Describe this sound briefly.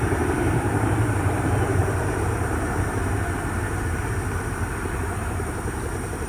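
Boeing CH-47 Chinook's tandem rotors and twin turboshaft engines running as it taxis.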